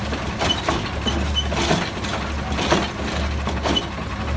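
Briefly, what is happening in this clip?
Automated side-loader garbage truck emptying a trash cart: the engine runs with an uneven low throb while the hydraulic arm lifts the cart and shakes it out over the hopper, with repeated clanks and knocks.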